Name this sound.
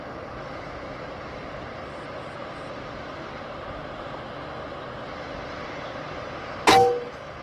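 rifle shot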